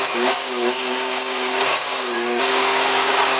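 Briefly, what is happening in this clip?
Motor-driven metal lathe spinning a cast brass bowl while a hand-held cutting tool scrapes its surface.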